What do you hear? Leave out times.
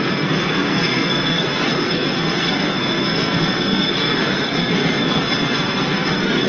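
Belt-driven overhead line-shaft transmission running: flat drive belts on spoked pulleys turning, giving a steady mechanical rumble and clatter with a thin, steady high whine above it and a few faint clicks.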